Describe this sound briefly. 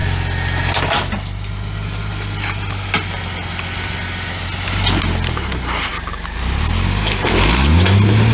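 A Jeep's engine running at low revs as it crawls up over a rock ledge, with scattered knocks and clicks along the way.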